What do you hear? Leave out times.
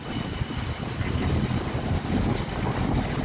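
A vehicle driving at a steady speed, its engine humming low under wind buffeting the microphone and road noise, as heard from an open side window.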